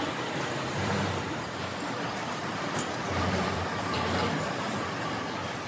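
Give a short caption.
Steady mechanical noise of a large manual lathe workshop, with several dull knocks and short metallic clinks at irregular intervals as a steel wrench is worked on the tool-post clamp bolts.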